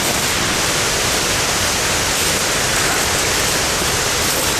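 Steady, even outdoor hiss in autumn woods, with a couple of faint footfalls on the leafy trail as a hiker walks away.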